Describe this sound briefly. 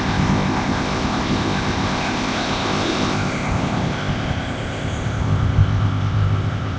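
Class 153 diesel railcar's underfloor engine ticking over.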